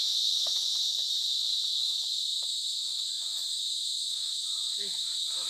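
A dense chorus of insects buzzing steadily and high-pitched, with a few faint ticks underneath.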